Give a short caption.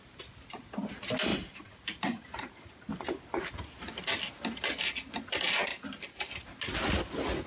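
Two small dogs, a terrier mix and an Aussie-mix puppy, scrabbling and nosing at a cube shelf.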